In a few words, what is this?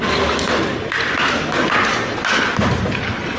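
baseball bat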